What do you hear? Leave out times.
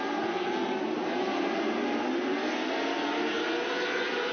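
A pack of small open-wheel dirt-track race cars running at speed, several engines at once, their pitch rising and falling as they go through the turns and down the straights.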